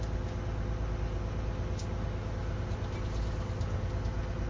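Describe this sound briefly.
Fishing boat's engine running steadily at sea, a low, even drone that holds one pitch throughout.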